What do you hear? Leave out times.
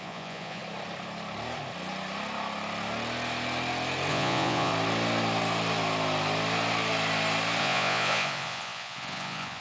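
Vehicle engine running steadily under load while a stuck four-wheeler is towed out of a muddy pond on a strap.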